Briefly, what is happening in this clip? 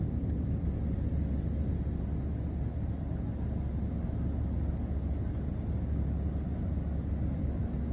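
Jet airliner cabin noise during the climb after takeoff: the steady low roar of the engines and airflow over the wing. A hum rises out of the roar at times.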